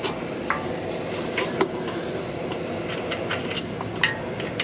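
Scattered light clicks and snips of hand tools and small plastic parts being worked, over a steady low background rumble.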